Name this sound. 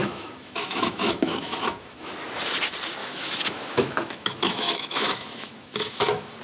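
masonry work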